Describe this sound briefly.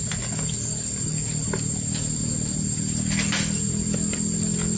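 A steady high-pitched insect drone, like crickets, over a low hum, with scattered short clicks and knocks.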